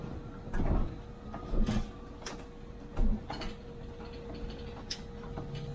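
Inside a MAN Lion's City hybrid city bus: a steady hum with a thin constant tone, broken by irregular knocks and rattles about once a second.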